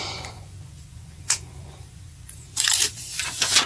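Fingernail picking at and peeling a protective plastic film off a clear hard plastic phone case back: one sharp click about one and a half seconds in, then a cluster of crackly clicks near the end as the film comes away.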